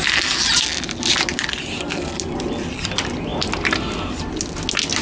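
Thin plastic water bottle crackling and crinkling in irregular snaps as it is squeezed and crushed while the water is drunk from it.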